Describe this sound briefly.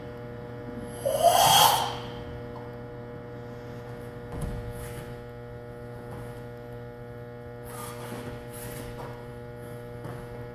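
Karate practitioner performing a form.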